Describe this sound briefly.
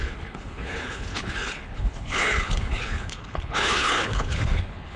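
A climber's hard breathing while moving up a granite crack.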